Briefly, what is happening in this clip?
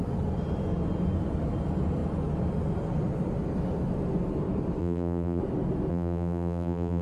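Steady rumble of a Boeing 737-800 airliner cabin in flight, from engine and airflow noise.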